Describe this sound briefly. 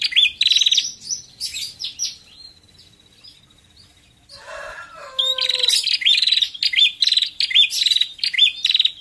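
Female prenjak (prinia) calling in bursts of rapid, scratchy chattering notes, the kind of call used to lure other prenjak.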